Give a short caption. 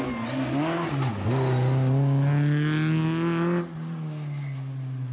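Renault Clio rally car engine revving hard, its pitch climbing and dropping several times through quick gear changes.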